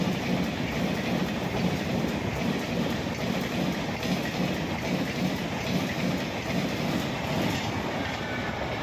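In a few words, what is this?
train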